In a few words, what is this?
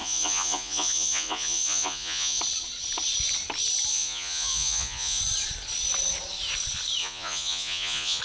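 hand sprayer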